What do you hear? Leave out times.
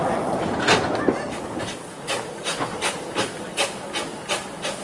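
A 2 ft narrow-gauge steam locomotive passing close below with steam hissing and many sharp knocks.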